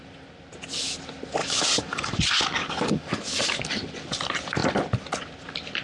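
Irregular rustling and scraping starting about half a second in: paper and drawing supplies being handled.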